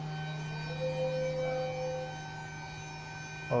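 A steady low hum with several faint, unchanging higher tones above it. A faint extra tone comes in about a second in and fades out a little past the middle.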